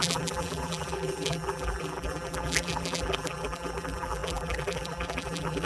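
Panko-breaded chicken steak shallow-frying in hot oil in a frying pan: steady sizzling and crackling of vigorously bubbling oil, over a low steady hum.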